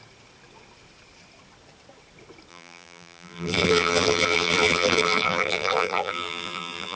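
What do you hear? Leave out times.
Scuba regulator exhaust bubbles from the diver holding the camera, heard underwater.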